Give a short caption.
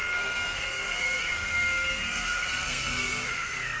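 Small four-channel RC toy helicopter hovering on its altitude hold: a steady high electric motor and rotor whine.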